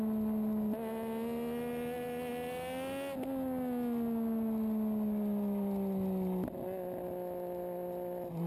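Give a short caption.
Racing motorcycle engine at high revs on a circuit lap. The pitch climbs and cuts sharply back at each upshift several times, and glides down as the bike slows for corners.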